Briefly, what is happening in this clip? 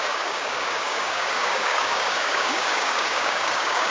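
River water running steadily in a continuous, even noise, with no bird calls standing out.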